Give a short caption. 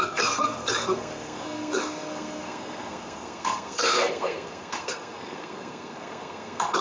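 A man coughing in short fits while a nasogastric tube is passed through his nose and down his throat, the tube irritating his throat.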